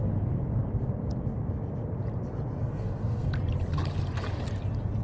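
Steady low rumble of wind on the microphone, with a brief splash of water about three and a half seconds in as a landing net scoops a hooked trout in the shallows.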